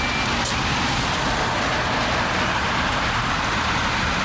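Steady background noise, an even hiss and low rumble, with a faint click about half a second in.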